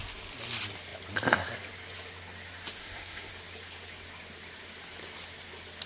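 Wood campfire crackling, with scattered small pops and a hissing haze, and a brief louder sound about one and a half seconds in.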